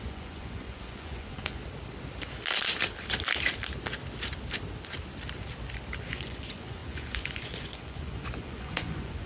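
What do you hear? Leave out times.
Purple glitter slime handled by hand: pulled from a plastic tube and stretched, giving sticky crackles and clicking pops.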